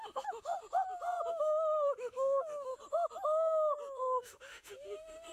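A boy's high-pitched wordless vocalizing: quick excited gasps and yelps, then longer drawn-out wavering tones. A few faint clicks and rustles come near the end.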